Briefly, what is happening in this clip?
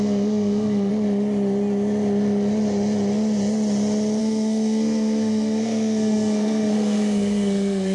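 Cummins turbo-diesel in a Dodge Ram pickup pulling a sled at full throttle under heavy load.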